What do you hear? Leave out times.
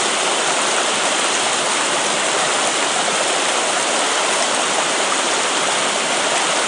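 Fast, shallow river rushing over rocks in white water, a steady, unbroken rush of water.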